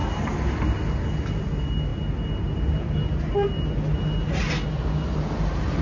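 City street traffic: vehicle engines running low and steady, with a thin high steady tone through the first part and a short hiss about four and a half seconds in.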